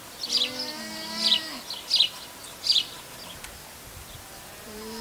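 Alpaca humming: a low, drawn-out hum lasting over a second, then a shorter second hum near the end. Several short, high bird chirps come in between.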